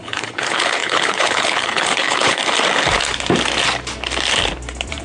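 Clear plastic bag crinkling as it is opened and the figure is pulled out of it: dense crinkling for about three seconds, then a couple of shorter rustles.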